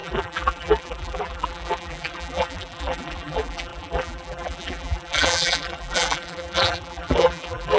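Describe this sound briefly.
Close-miked eating: soft chewing.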